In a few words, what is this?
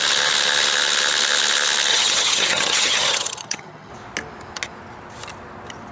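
electric ratchet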